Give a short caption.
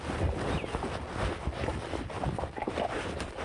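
A horse walking on a trail: hooves, tack and movement noise, with wind and rustling on the microphone.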